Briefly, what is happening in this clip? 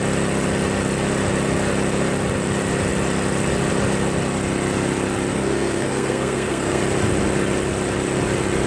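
Tecumseh engine of a Craftsman 522 two-stage snowblower running steadily while its carburetor mixture screw is adjusted so it will run without the choke.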